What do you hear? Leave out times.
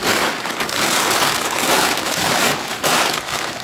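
A thin plastic sheet being spread out and smoothed by hand, crinkling in a continuous run of irregular crackles.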